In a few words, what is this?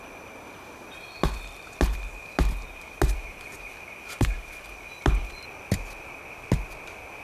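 chopping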